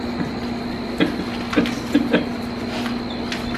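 A few short, stifled laughs, brief breathy bursts in the middle, over a steady low electrical hum.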